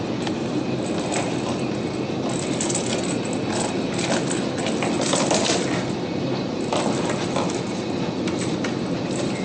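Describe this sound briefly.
A small bell jingling and rattling in bursts as kittens bat a toy ball around on a hardwood floor.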